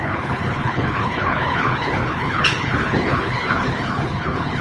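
Electric commuter train running, heard from inside the carriage: a steady rumble under a warbling whine that falls in pitch over and over, about two or three times a second, with one sharp click near the middle.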